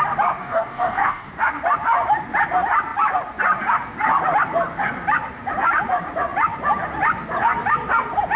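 A dog yapping excitedly and nonstop, short high-pitched barks at about three a second.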